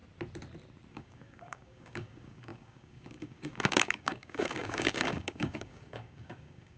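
Rustling and crinkling handling noise: scattered soft clicks, then a dense burst of crinkling about three and a half seconds in that lasts around two seconds.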